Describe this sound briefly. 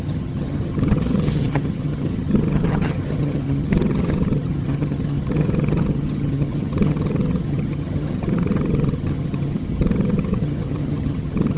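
Siamese cat purring close up.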